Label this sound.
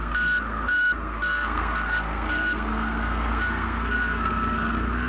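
motor grader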